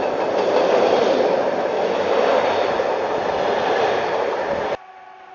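Intermodal container freight train passing close by, its wagons rumbling and clattering steadily over the rails. The noise cuts off abruptly about four and a half seconds in, leaving a faint steady hum from a distant diesel locomotive approaching.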